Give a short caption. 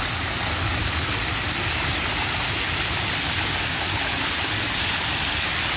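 Fountain spraying: water jets splashing into the basin and misting nozzles hissing, one steady even rushing noise.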